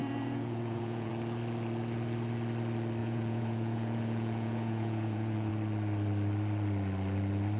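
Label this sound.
tractor engine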